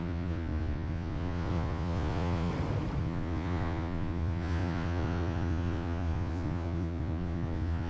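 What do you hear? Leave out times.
Steady outdoor wind noise on the microphone and water washing at the shoreline, under a low, steady drone of passing motor-boat engines.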